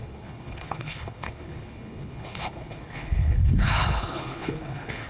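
Walking and camera-handling noise: a few faint clicks and knocks, a low thump about three and a half seconds in, and a short loud rush of noise near the end.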